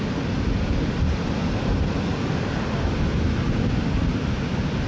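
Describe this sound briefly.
Ocean surf washing onto a sandy beach: a steady hiss of small breaking waves, swelling a little now and then, over an irregular low rumble of wind on the microphone.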